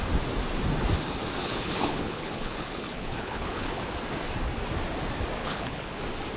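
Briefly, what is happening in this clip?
Small sea waves washing against shoreline rocks, with gusts of wind rumbling on the microphone.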